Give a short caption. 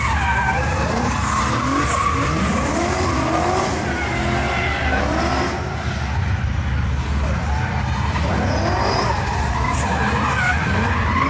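Drift cars sliding around a cone: engines repeatedly revving up and down and tyres squealing, loud and continuous.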